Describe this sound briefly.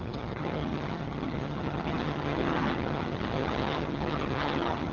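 Waves washing against rocks, with wind on the microphone; the wash swells several times.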